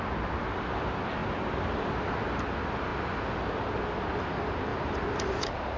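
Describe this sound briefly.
DB class 218 diesel-hydraulic locomotive running as it rolls slowly toward the listener with a Kirow rail crane in tow, a steady engine rumble under general yard noise.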